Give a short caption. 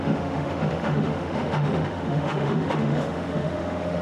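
SM2 railway snow-removal train running with a steady machine hum.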